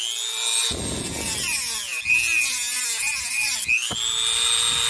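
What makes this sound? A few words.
rotary tool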